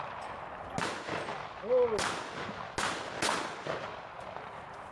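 Shotguns firing at clay targets: four sharp reports, the first about a second in, then one more after a short shouted call, and a last pair about half a second apart.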